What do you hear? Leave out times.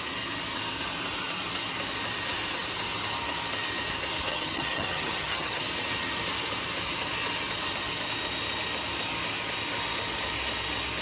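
Band sawmill running and cutting a teak log, a steady mechanical noise throughout.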